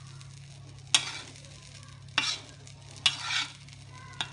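Metal spatula tossing fried rice in a steel wok, striking and scraping the pan with about four sharp clanks roughly a second apart while the rice sizzles. A steady low hum runs underneath.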